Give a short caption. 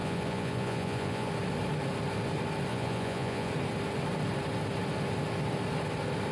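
Airbus A320 heard from inside the cockpit while taxiing with its engines at idle: a steady, even rushing hiss with a constant humming tone underneath.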